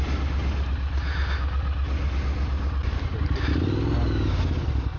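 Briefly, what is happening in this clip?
Triumph Street Scrambler's parallel-twin engine running at low revs as the bike creeps along.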